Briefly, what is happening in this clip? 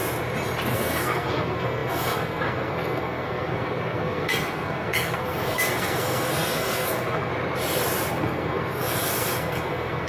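Rubbing and scraping on a circuit board as it is handled and worked, in short repeated strokes, with a dozen or so sharp small clicks over a steady background hum.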